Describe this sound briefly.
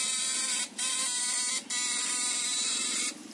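Homemade backpack electrofishing shocker (battery-driven inverter) buzzing as it is switched on to put current into the water through its poles. It buzzes high-pitched in three spells with two brief breaks.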